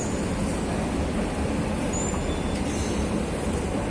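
Steady low rumble of a metro station heard from a moving escalator, with a few brief, faint high squeaks.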